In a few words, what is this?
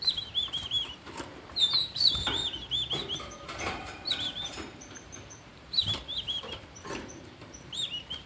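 canary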